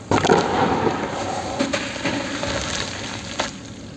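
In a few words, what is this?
cement crumbling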